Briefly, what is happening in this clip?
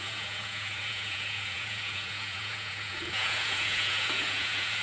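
Tomato-sauce masala sizzling steadily in a steel kadhai over a gas flame, over a constant low hum, with a few light scrapes of the steel ladle.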